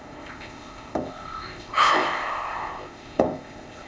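Two sharp clicks or taps a little over two seconds apart. Between them, about two seconds in, a short breathy rush of noise is the loudest sound. A low steady hum runs underneath.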